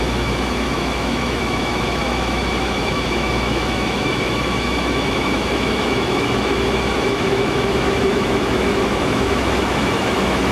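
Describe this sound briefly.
KTM diesel multiple unit moving along a station platform.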